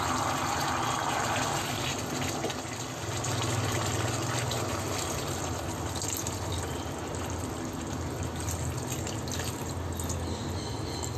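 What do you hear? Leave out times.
Thick chicken curry gravy bubbling and sizzling in a nonstick wok as it reduces, stirred with a spatula.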